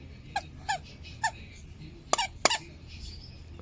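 A plush dog toy's squeaker squeaking five times in short, sharp squeaks as a dog bites down on it; the last two squeaks, close together, are the loudest.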